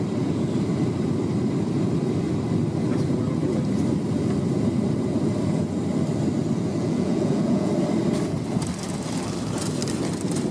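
Cabin noise of a Boeing 737 on final approach and landing, heard from inside the cabin: a steady low rush of engines and airflow, with a few faint clicks and rattles in the last few seconds as the jet reaches the runway.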